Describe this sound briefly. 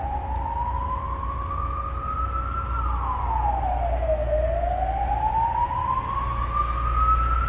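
A wailing siren.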